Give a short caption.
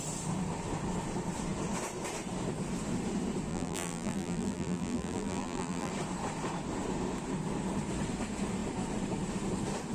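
Indian Railways passenger train running, heard inside the coach vestibule by an open door: a steady, loud running noise of the coach on the track.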